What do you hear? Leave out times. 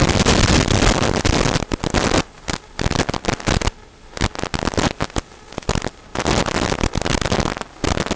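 Hissing, crackling static from an analog FPV video receiver's audio channel, with no steady motor tone, chopping in and out in rapid irregular dropouts.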